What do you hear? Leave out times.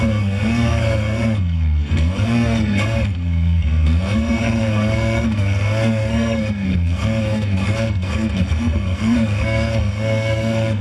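Honda FL400R Pilot off-road buggy's single-cylinder four-stroke engine running under load.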